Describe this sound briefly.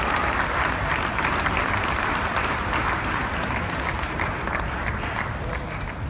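An audience applauding, with many hands clapping at once.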